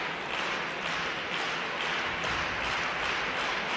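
Arena crowd noise with scattered clapping from spectators.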